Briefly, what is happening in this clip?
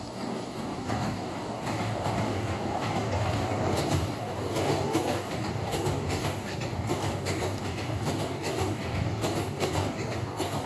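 Hankyu 7000 series eight-car electric train passing over a railway bridge.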